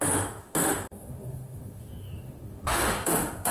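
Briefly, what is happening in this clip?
Table tennis ball clicking off the paddle and the table.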